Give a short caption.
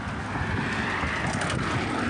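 Road traffic passing.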